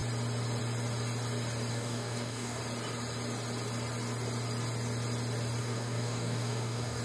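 Faucet running steadily into a metal sink, a continuous rush of water with a steady low hum underneath.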